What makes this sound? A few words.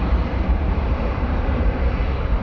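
jet engine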